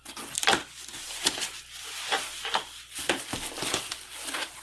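Hands rummaging through plastic bubble wrap and packing inside a cardboard shipping box: irregular rustling with many sharp crackles.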